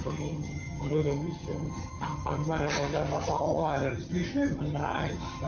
Dahlhausen, Bochum, Deutschland - gaststätte heinrichsbauer
gaststätte heinrichsbauer, kassenberger str. 16, 44879 bochum
Bochum, Germany, 17 May, ~18:00